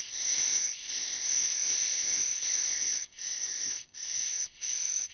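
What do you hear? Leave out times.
Recorded twittering of edible-nest swiftlets, a swiftlet-house "night lullaby" lure track: dense, high-pitched chirps and trills, cut by many brief gaps.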